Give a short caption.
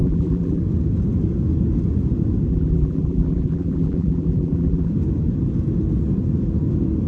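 Passenger airliner's engines running, a steady low rumble with no rise or fall.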